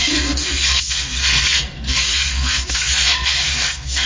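A long twisted-wire bore brush scrubbed back and forth through the oil passages of a Mopar 440 big-block's cast-iron engine block: rough scraping strokes with short breaks between them. This is the final brushing and degreasing of the freshly machined, chemical-washed block.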